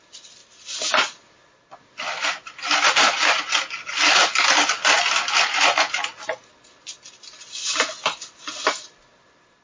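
Thin 3D-printed PLA ear savers clattering as they are handled and dropped into a clear plastic tub: dense runs of small plastic clicks, in two main bursts with a short pause between.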